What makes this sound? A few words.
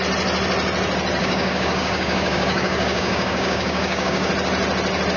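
diesel generator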